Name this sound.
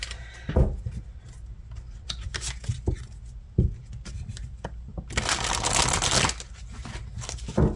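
playing cards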